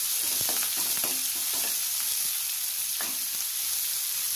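Chopped onion and curry leaves frying in hot oil in a kadai on medium flame: a steady sizzle, with a few light knocks of the spoon as it is stirred.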